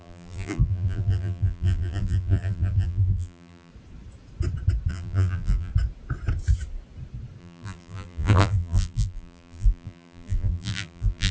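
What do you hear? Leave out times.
Pencil strokes scratching on paper in quick runs of hatching, with dull low thumps under the strokes and several short pauses between runs.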